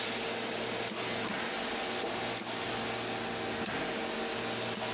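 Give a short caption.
Agma VMC-84 vertical machining center running its test program, spindle at about 7,000 rpm: a steady machine hum with several whining tones and a low drone that cuts in and out.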